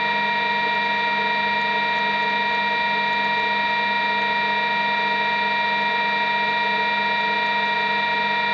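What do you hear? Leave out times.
A steady machine hum with several high whining tones over it, unchanging throughout.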